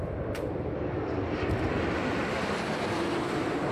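A formation of light propeller aircraft flying low overhead. Their engines are loud and steady, growing louder over the first two seconds.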